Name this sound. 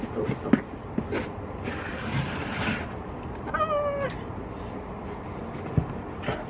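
cat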